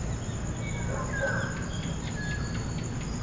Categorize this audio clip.
Soundscapes > Urban